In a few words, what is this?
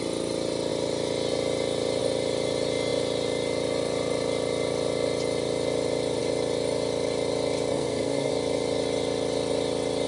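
air compressor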